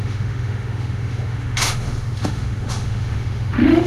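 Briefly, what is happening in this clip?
Phone camera shutter clicks: a few sharp clicks.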